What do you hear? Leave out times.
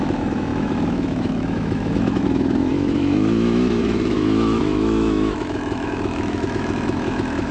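Dirt bike engine being ridden hard, its pitch rising and falling over and over as the throttle opens and closes and it shifts through the gears.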